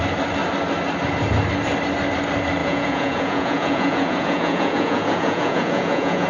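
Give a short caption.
Horizontal milling machine running steadily under power table feed, its gear cutter turning on the arbor over a gear blank held in a dividing head.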